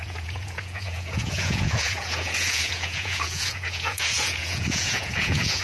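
Dogs play-fighting, panting and scuffling at close range, with two short low rumbles, one about a second in and one near the end.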